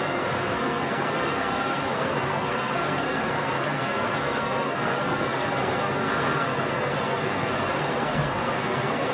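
Colchester metal lathe running steadily, spinning a square aluminium bar in its four-jaw chuck while a twist drill in the tailstock cuts the tapping hole, with a faint whine that comes and goes.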